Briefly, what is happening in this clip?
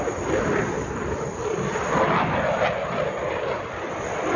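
Eurofighter Typhoon's twin EJ200 turbofan jet engines roaring steadily during a display flight.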